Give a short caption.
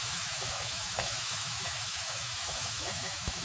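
Onion-tomato masala with freshly added ground spices sizzling in hot oil in a metal kadai, a steady frying hiss, as a slotted metal spoon stirs it, with a few light clicks of the spoon against the pan.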